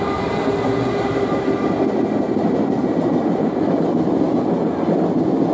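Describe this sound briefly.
EF210 electric locomotive hauling a long rake of unpowered Tobu N100 Spacia X cars, being delivered as freight, rolling past.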